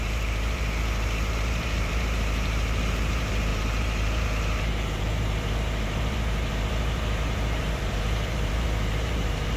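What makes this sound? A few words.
boat engine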